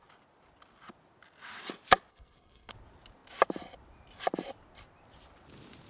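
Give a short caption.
A vegetable peeler scraping strips of skin off a green apple in short, irregular strokes.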